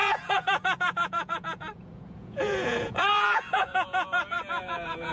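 A person laughing in a high-pitched voice in two long fits of rapid, repeated bursts, over the low steady hum of a car cabin.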